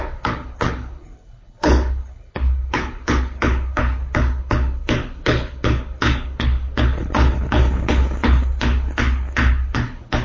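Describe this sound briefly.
Rubber mallet tapping an aluminium oil pump onto a Mazda Miata 1.8 engine block, working the tight-fitting front main seal over the crankshaft.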